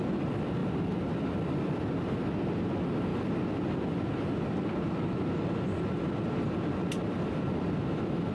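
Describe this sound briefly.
Steady cabin noise of a Boeing 787 airliner in flight: an even, loud rushing hum with a faint high steady whine running through it.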